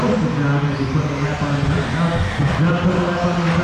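Electric 4WD RC buggies racing, their motors whining, with one whine rising in pitch about a second in, under the race announcer's voice.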